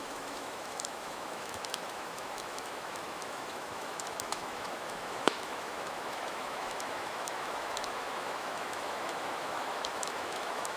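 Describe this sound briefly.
Small Baltic Sea waves washing onto a shallow sandy beach.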